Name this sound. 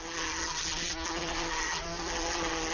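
insect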